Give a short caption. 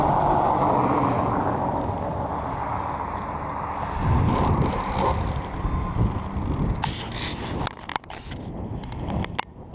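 Rumble and wind noise from a camera riding on a radio-controlled car running over rough asphalt.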